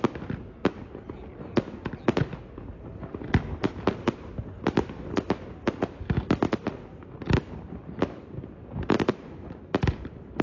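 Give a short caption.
Aerial fireworks display.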